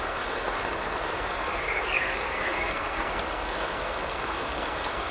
Utena, Lithuania, electro-sonic forest
electro-sonic atmospheres in a forest. captured with conventional microphones and electromagnetic listening antenna Priezor